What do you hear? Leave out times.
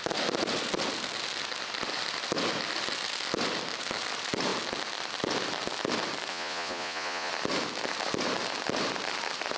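Consumer fireworks going off in a steady barrage, with many close, overlapping bangs and crackles and no pause.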